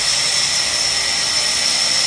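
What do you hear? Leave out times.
Sawmill band saw running and cutting a sheesham log lengthwise: a steady loud hiss of the blade through the wood with a high whine.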